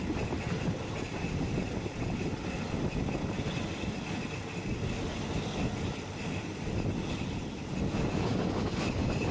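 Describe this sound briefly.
Passenger train running along the track, heard from an open carriage window: a steady rumble of wheels on rails.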